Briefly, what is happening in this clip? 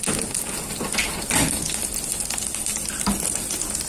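Sweet-potato batter frying in a skillet on a gas stove: a steady, high sizzle with light crackling throughout.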